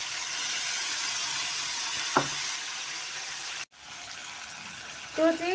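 Chopped tomatoes sizzling in hot oil in a steel kadhai, with a single spoon clink about two seconds in. After a cut about three and a half seconds in, the sizzle goes on more quietly, with a short squeak near the end.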